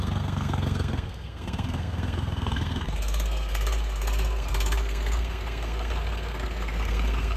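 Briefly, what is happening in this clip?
John Deere 5050D tractor engine running.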